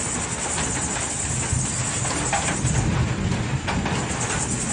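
Night-time crickets trilling steadily and high over an even hiss of rain, with a low rumble that swells about three seconds in.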